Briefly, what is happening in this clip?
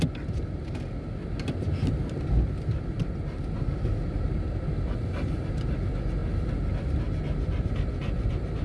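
Steady road and engine noise heard inside a moving car, with tyre noise from a brick-paved road and scattered short clicks and knocks.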